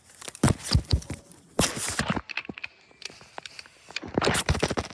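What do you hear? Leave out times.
Close rustling and scraping: scattered light clicks.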